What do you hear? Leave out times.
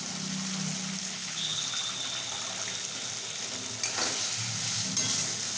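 Fried paneer pieces sizzling in masala in a steel wok, with a steel spatula stirring and scraping against the pan.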